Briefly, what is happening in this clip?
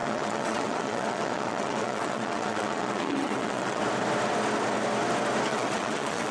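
Engine of a slow-moving vehicle running steadily, heard from aboard, as a constant hum with a rattle that holds steady throughout.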